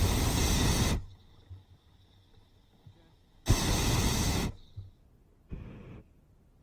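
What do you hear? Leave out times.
Hot air balloon propane burner fired in a run of short blasts.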